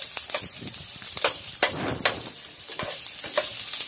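Ginger and onion sizzling as they sauté in oil in a nonstick pan, with a steady high hiss. A metal spatula stirs through them, scraping and tapping against the pan in a string of short strokes.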